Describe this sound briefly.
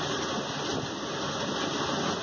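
2005 Hobart CNA-S conveyor dishwasher running, with a steady rush of water spraying inside the machine.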